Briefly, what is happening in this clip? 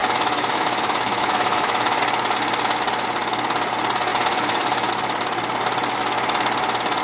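Film projector running, a steady mechanical rattle and whirr that does not change.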